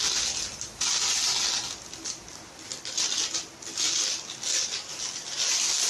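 Clear plastic packaging bag crinkling and rustling in irregular bursts as a bagged microphone pop filter is handled and turned over.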